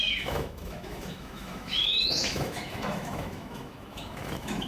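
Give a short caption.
Caged European goldfinches calling.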